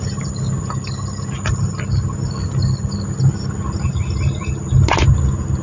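Steady high-pitched chirring of insects, crickets by the sound of it, with a brief sharp noise about five seconds in.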